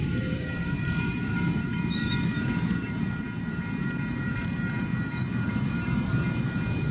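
Circus train passenger cars rolling past, with a steady low rumble of steel wheels on rail. Thin, high-pitched wheel squeals waver in and out above the rumble.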